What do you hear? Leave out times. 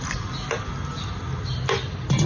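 Minced pork with prahok frying in a nonstick wok as it is stirred with a wooden spatula: a steady sizzling hiss broken by scattered sharp knocks and scrapes of the spatula against the pan.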